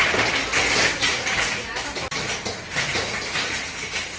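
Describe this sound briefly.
Hailstones hitting a door, its glass transom and the surroundings: a dense, irregular clatter of many small ticks.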